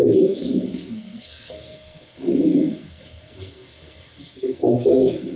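A man's low, muffled murmuring through a face mask in three short stretches, with no clear words, close on a clip-on microphone.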